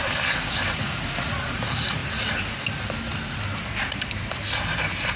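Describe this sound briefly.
A person eating chicken on the bone: chewing and smacking with scattered short sharp clicks, over a steady low background rumble.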